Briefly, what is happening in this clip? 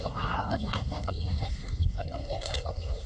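Chickens clucking over one another, with occasional sharp scrapes and knocks of steel shovels digging into stony soil.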